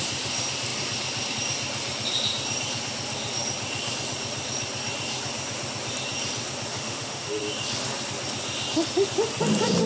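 A vehicle's engine idling steadily with a low pulsing hum, under a steady high-pitched drone of forest insects. Low voices come in near the end.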